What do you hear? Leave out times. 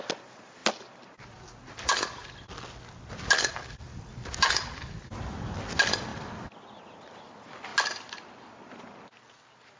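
Softball bat hitting pitched balls.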